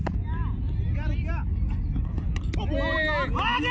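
Voices of cricket players calling out across the field, faint at first and louder near the end, over a steady low background rumble.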